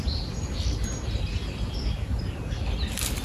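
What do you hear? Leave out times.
Small workbench handling sounds as two-part epoxy is mixed and spread with a wooden stick onto a metal dome light base: light scraping and tapping.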